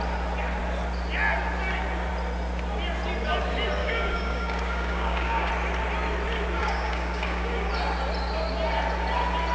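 Indoor basketball gym ambience: the crowd talks in the stands over a steady low electrical hum.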